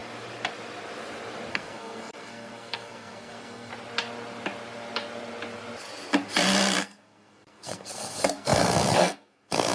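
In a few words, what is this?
drill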